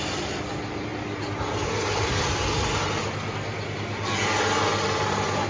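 Sawmill machinery running steadily with a low hum, with two louder stretches of higher-pitched noise, about one and a half seconds in and again around four seconds in.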